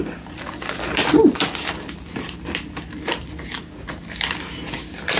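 Plastic snack wrapper crinkling in irregular bursts as it is handled, loudest about a second in and again near the end.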